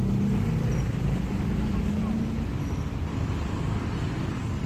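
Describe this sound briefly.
Road traffic: motor scooters and cars passing close by, their engine hum swelling and fading as they go past.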